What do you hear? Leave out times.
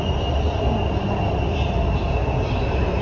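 Lahore Orange Line electric metro train running, heard from inside the carriage: a steady low rumble with a thin high whine that slowly falls in pitch.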